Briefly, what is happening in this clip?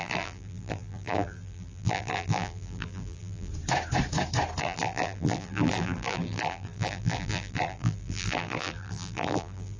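Kitchen knife dicing red onion on a wooden cutting board.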